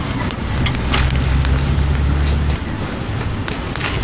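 Large knife cutting through a peeled jackfruit on a wooden chopping block: a few sharp knocks and clicks as the blade goes through the firm flesh and strikes the wood, one about half a second in and two near the end.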